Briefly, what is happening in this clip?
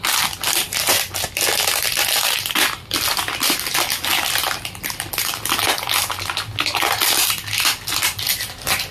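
Plastic packaging being crinkled and handled, an irregular run of rustles and crackles.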